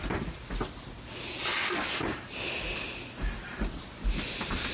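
Soft breathing close to the microphone, in several hissy breaths, with a few light clicks.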